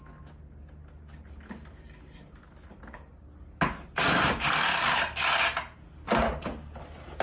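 Cordless power driver on a long extension running in short bursts, backing out the fasteners of a coolant expansion tank: one run of about two seconds starting about three and a half seconds in, then two brief ones near the end.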